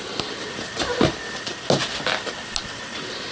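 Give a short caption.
A cat and two kittens playing on a floor mat: scattered sharp taps and knocks as they pounce and tumble, with a few faint mews.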